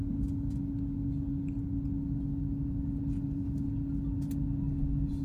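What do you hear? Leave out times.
Cabin sound of a Fuxing high-speed train starting to pull slowly out of the station: a steady low rumble with a constant hum and a few faint clicks.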